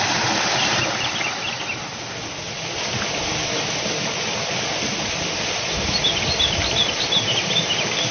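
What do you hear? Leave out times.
Small waterfall pouring into a pool: a steady rush of splashing water, with a few short high chirps now and then.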